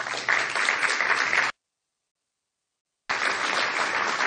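Audience applauding steadily, with about a second and a half of dead silence a little under two seconds in where the audio drops out, then the applause resumes.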